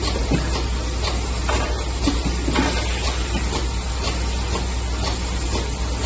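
Automatic cap O-ring assembly machine and its conveyor belt running: a steady mechanical hum and hiss with faint, even clicks about twice a second.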